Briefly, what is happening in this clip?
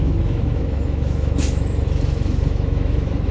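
Cabin sound of a Volvo B5TL double-decker bus under way: its four-cylinder diesel and drivetrain give a steady low rumble with road noise.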